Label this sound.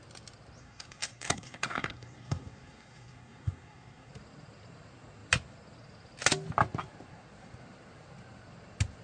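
tool strikes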